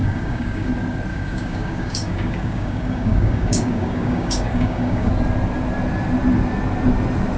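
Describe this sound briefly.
Alstom Citadis tram rolling along its track, heard from inside.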